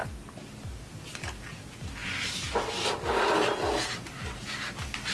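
Sheets of a sticker book being handled and shifted on a wooden desk: paper rustling and sliding, with a few light taps and a longer rustle in the middle.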